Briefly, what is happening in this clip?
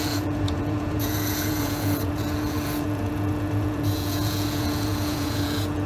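Wood lathe running with a steady motor hum while a hand-held turning tool cuts the spinning wooden drawer knob, the cutting hiss coming and going in stretches as the tool is pressed in and lifted off.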